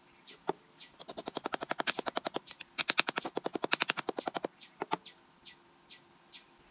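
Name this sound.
knife scraping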